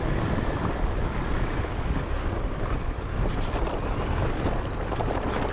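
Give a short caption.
KTM 390 single-cylinder engine running steadily at low road speed on a rough gravel track, mixed with heavy wind rumble on the microphone.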